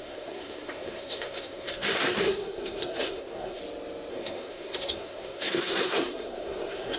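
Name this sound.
air wrench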